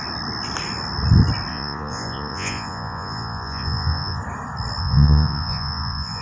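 Insects trilling steadily at a high pitch over a constant low hum, with two low muffled thumps, about one and five seconds in.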